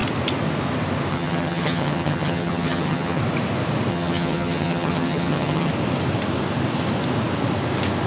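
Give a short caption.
Steady rush of water flowing through a dam spillway, with scattered light metallic clicks as pliers work the hooks of a swimbait out of a muskie's mouth.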